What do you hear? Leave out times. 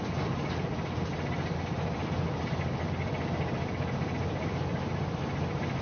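Wind buffeting the microphone.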